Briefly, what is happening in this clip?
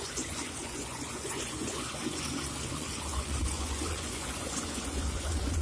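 Water running and splashing over rocks in a small channel, close up.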